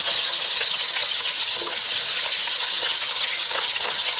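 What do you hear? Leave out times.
Sliced onions frying in hot sunflower oil in a pan: a steady sizzling hiss as they start to sauté.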